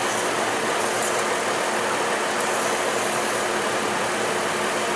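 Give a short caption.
A 2003 Chevrolet Trailblazer's 4.2-litre inline-six idling steadily in park.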